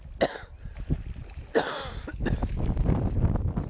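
Strong wind buffeting the microphone as a steady low rumble, broken by a short throaty human sound about two seconds in.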